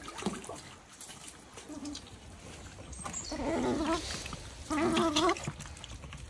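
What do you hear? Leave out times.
An otter giving three drawn-out, wavering whining calls as it begs for scallop. Scattered light taps and drips come before the calls.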